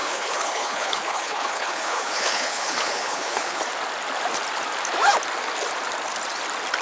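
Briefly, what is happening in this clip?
Shallow stream flowing over a stony bed: a steady rush of running water.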